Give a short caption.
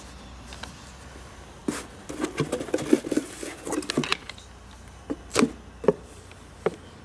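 A grey hard-shell plastic carrying case being handled and opened.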